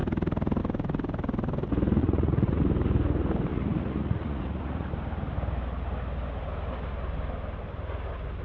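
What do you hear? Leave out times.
Bell Boeing V-22 Osprey tilt-rotor aircraft running, a steady low rotor and turboshaft engine noise.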